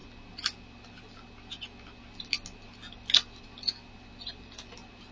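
Light, scattered clicks and rustles of a small cardboard box being opened and its contents handled with long false nails, the sharpest click about three and a half seconds in, over a faint steady hum.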